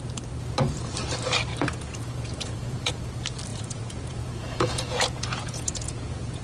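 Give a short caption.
Plastic slotted spatula scooping stir-fried vegetables out of a nonstick pan into a bowl: scattered soft taps and clicks of the spatula on the pan and of wet food landing, over a faint low hum.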